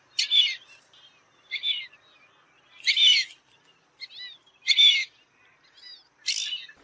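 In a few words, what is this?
duck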